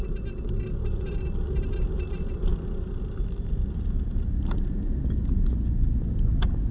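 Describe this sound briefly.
Wind and road rumble on a bicycle-mounted camera riding through traffic, with light rattling from the mount.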